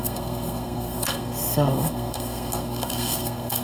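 Handling of a black leather iPad folio case as it is closed and its strap is pulled over the front: a few sharp clicks and taps, the sharpest a little over a second in.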